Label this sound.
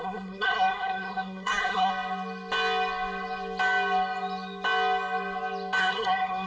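church bell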